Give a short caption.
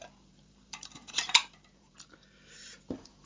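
Opened tin sardine cans clinking and knocking as they are handled and their pull-tab lids moved, in a series of sharp metallic clicks.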